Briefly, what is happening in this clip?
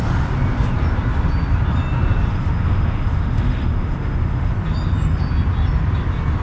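Steady street traffic noise, a continuous low rumble of passing vehicles.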